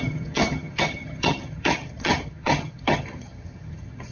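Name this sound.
mallet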